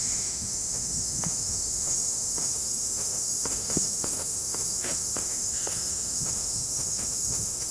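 A steady, high-pitched drone from a chorus of insects in the trees, with light footsteps on a path ticking underneath.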